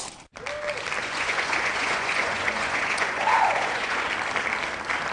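Crowd applause, starting abruptly after a brief break about half a second in and continuing steadily, with a short tone rising and falling above it near the middle.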